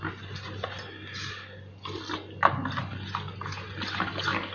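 A spoon stirring and beating thick semolina and yogurt batter in a steel bowl: faint wet stirring sounds with irregular light clicks of the spoon against the steel.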